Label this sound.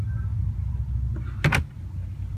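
glovebox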